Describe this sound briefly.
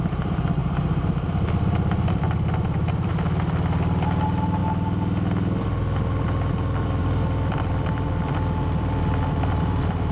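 Touring motorcycle engine running steadily while riding along a road, its low note shifting a few times as the throttle changes.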